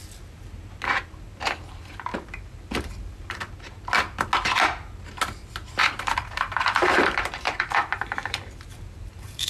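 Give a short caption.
Diamond painting handled at a light pad: scattered sharp clicks and taps of small plastic drill containers, trays and tools.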